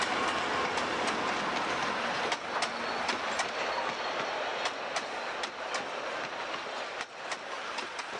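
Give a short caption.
A passenger train's Alco diesel locomotive and carriages pass close by, rumbling along the track with sharp clicks as the wheels cross the rail joints.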